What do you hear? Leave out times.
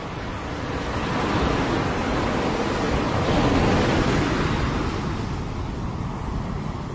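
Small sea waves breaking and washing up a pebble beach.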